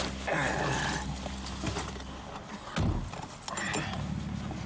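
A loud single thump about three seconds in, followed by a lighter knock about a second later, among quieter indoor handling noises.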